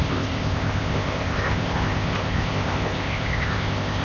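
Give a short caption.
Large military transport helicopter's rotor and turbine engines running steadily as it comes in to land.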